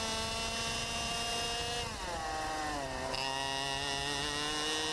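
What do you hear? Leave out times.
Racing kart's two-stroke engine at full race pace, heard from onboard the kart.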